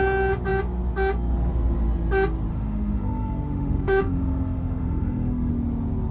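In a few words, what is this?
bus horn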